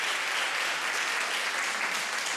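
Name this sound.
audience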